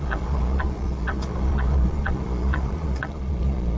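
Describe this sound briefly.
Semi-truck engine running, heard from inside the cab.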